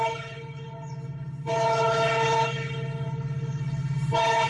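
Approaching Indian Railways diesel locomotive sounding its multi-tone air horn in one long call with three loud blasts, the horn chord carrying on between them, over the low running of its diesel engine that grows louder as the train nears.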